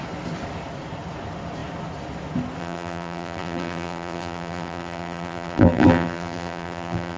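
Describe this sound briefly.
Stirring in a metal saucepan of braising catfish.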